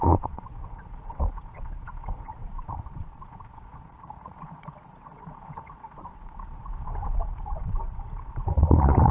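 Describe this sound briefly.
Scuba diver's regulator breathing heard underwater.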